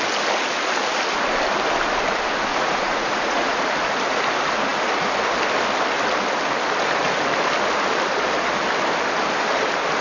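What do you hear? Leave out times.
River water rushing over rocks in a shallow riffle: a steady, even rush.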